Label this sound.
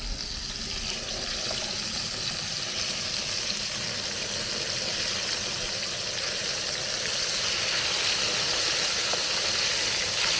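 frying fish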